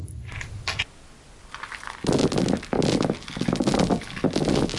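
Coins, mostly pennies, raining down onto carpet. A few scattered clinks come first, then from about two seconds in a dense, continuous clatter of many coins landing and knocking against each other.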